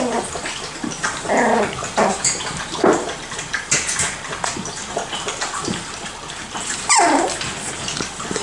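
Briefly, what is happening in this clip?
Miniature schnauzer puppies play-fighting, giving a string of short yips and whines.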